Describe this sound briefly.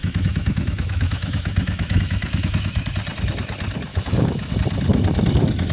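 Ducati 748 SPS's 90-degree V-twin engine idling steadily with the bike standing still.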